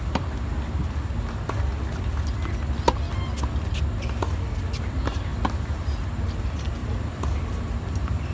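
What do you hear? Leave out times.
Tennis balls struck with rackets in a practice rally.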